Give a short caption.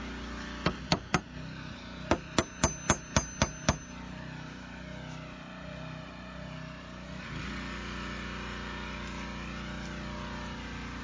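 Claw hammer driving nails into a wooden fence: short bursts of sharp strikes.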